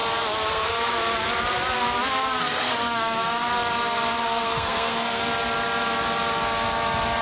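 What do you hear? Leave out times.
Skydio 2 quadcopter drone hovering, its propellers making a steady whine that shifts in pitch a few times as it moves.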